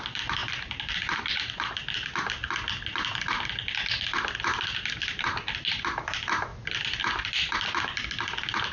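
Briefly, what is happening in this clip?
Typing on a Mercury65 prototype mechanical keyboard with a brass plate, lubed Alpaca linear switches and GMK Olivia keycaps: fast, continuous keystroke clicks.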